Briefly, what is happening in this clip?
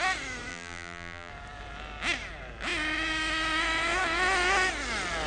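Kyosho MP9 buggy's KE21 nitro engine running rough: a few quick throttle blips, a steady higher note.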